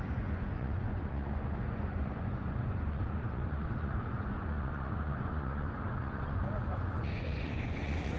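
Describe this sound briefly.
Steady traffic noise.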